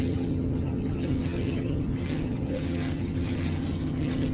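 A steady mechanical hum at several constant pitches, unchanging throughout, with a few faint voices in the background.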